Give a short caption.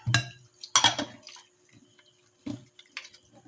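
Dishwashing in a stainless steel sink: ceramic bowls and plates knocking together, a thin stream of tap water dripping and splashing, and a brush scrubbing a bowl.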